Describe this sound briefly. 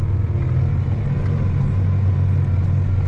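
John Deere tractor's diesel engine running steadily under load while pulling a tandem disc harrow through tilled soil.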